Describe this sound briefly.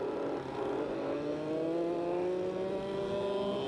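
Motor scooter engine pulling under acceleration, its pitch climbing steadily.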